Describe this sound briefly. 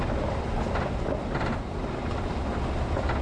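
Car driving: a steady low rumble of tyres and engine, with scattered sharp clicks.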